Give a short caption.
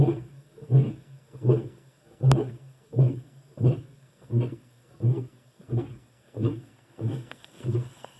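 Lion roaring bout: four long, deep roars.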